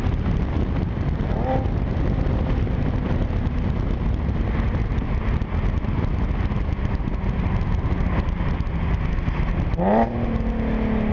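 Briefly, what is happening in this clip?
Modified Infiniti G37xs 3.7-litre V6 exhaust (resonated test pipes and Ark Grip cat-back) heard from outside the moving car, under heavy wind and road rumble.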